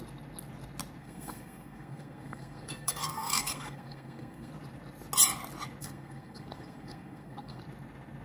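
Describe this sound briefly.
Metal cutlery scraping and clinking against a plate in a few short bursts.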